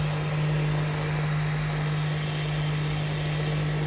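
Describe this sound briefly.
Small electric plant mister running, a steady motor hum under the hiss of fine water spray as it mists a freshly sown seed tray.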